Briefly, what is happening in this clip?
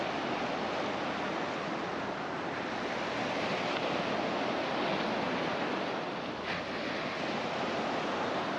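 Shore waves breaking and washing up the sandy beach.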